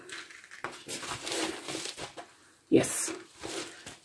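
A fabric-covered soft journal cover being handled: faint rustling as an elastic cord is worked through a hole in the cover, then a louder, brief rustle about three seconds in as the cover is moved and flipped over.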